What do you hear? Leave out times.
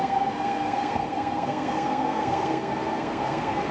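Nankai electric train pulling out and accelerating past.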